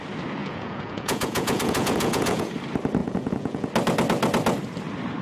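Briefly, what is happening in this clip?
Belt-fed machine guns firing bursts of rapid, very loud shots, one burst after another.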